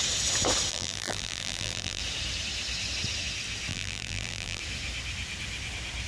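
A few footsteps on a leaf-strewn dirt path in the first second and a half, the last one the loudest, then a faint, steady, pulsing trill of insects in the woods.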